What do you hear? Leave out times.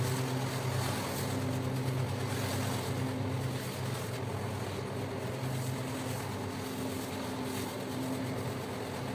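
Single-disc rotary floor scrubber running on a wet, soap-foamed rug: a steady low motor hum under the noise of the brush scrubbing the shampoo.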